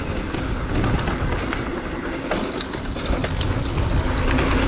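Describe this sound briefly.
Wind rushing over the camera's microphone while a GT Fury downhill mountain bike runs fast down a dirt jump trail, its knobby tyres rolling on hard-packed dirt and loose gravel.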